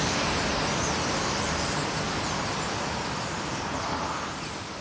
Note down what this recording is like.
A lot of Starlings in autumn, Zoom H6 canon microphone